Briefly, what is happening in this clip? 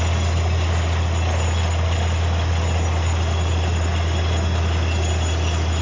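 Truck-mounted borewell drilling rig running steadily while drilling, a constant deep engine hum under a wash of machine noise.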